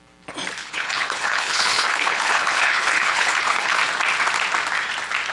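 Audience applauding, starting just under half a second in and dying away near the end.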